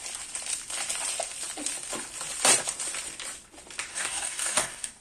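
Packaging bag being pulled open by hand, crinkling steadily, with a sharper crackle about halfway through and another near the end.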